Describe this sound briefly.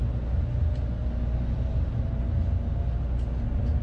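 A Tokaido Shinkansen train pulling away from the station and gathering speed, heard inside the passenger cabin: a steady low rumble of the running train, with a faint tone that rises in pitch as it accelerates.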